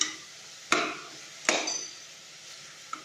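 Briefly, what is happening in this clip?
Perforated steel ladle stirring onions and tomatoes in an aluminium pressure cooker.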